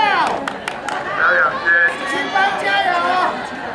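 Several people's voices chattering and calling out over one another, with one drawn-out call falling in pitch at the very start.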